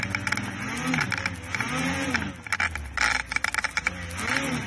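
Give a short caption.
Ski-doo Freeride 850 snowmobile's two-stroke twin engine revving up and down again and again as the throttle is worked through deep powder.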